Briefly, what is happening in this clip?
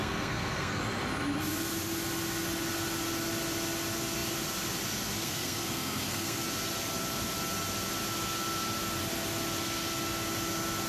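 HOMAG Centateq N-700 nesting CNC router running: a steady loud machine noise with a high air hiss that cuts in, stops and cuts in again.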